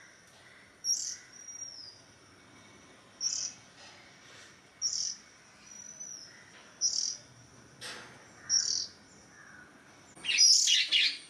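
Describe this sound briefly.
Oriental magpie-robins, a nestling and its parent, calling.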